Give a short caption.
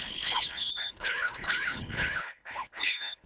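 A collage of many different bird calls layered together: short chirps and whistles, rising and falling, with lower calls underneath.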